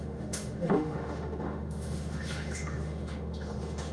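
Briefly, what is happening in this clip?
Milk poured from a plastic gallon jug into a stainless steel pot.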